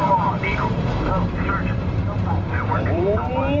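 Mission: Space simulator ride's launch soundtrack in the capsule: a steady low rumble with voices over it, and a rising whine about three seconds in.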